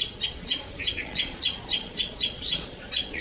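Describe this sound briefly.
Common tailorbird calling.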